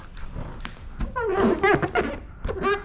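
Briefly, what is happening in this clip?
Wet clear paint protection film being pulled, stretched and pressed onto a car's rear hatch: repeated crinkling and crackling of the film, with several short squeaky sounds.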